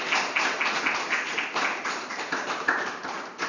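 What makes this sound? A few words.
applause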